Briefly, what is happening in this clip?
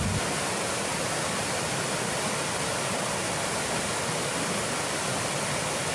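Small waterfall cascading over rock slabs into a pool.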